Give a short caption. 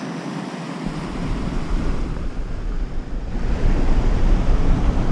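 Steady rushing of water from a waterfall and rock cascades, its tone shifting abruptly several times. It is louder.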